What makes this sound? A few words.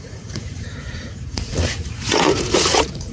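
plastic containers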